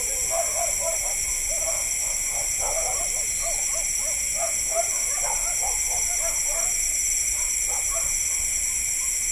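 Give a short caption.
Night insect chorus of crickets and cicadas, a steady high drone in several layers.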